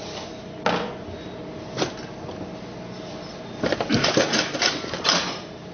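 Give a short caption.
Kitchen dishes and utensils being handled.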